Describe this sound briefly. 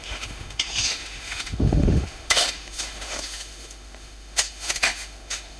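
Metal hoe scraping and chopping into crushed stone aggregate, with stones clinking and rattling in irregular strokes and a few sharp knocks.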